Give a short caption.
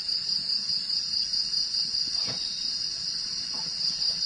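Night insects chirring: a steady, high-pitched, rapidly pulsing trill.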